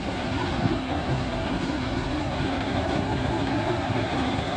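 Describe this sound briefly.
Matisa C75-2c ballast undercutter-cleaner working on the track: a loud, steady, unbroken mechanical din of heavy engines and machinery.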